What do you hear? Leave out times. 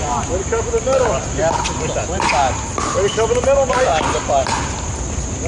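Pickleball play: hard paddles hitting the plastic ball, with the ball bouncing on the court.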